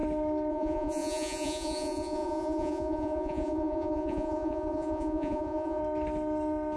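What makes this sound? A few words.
train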